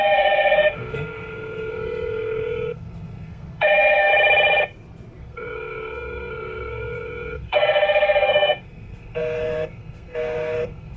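Two Hikvision video intercom indoor stations ringing together for an incoming call, two ring patterns alternating: a loud chord-like ring about once every four seconds with a softer, lower ring in between. Near the end the ringing gives way to three short beeps about a second apart.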